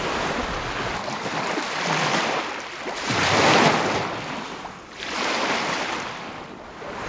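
Small waves washing onto a pebble beach, rising and falling in surges, the biggest a little under three and a half seconds in and another about five and a half seconds in.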